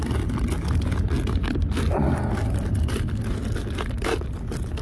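Thin clear plastic bag crinkling and tearing as it is pulled open by hand, with louder rustles about two seconds in and again near four seconds.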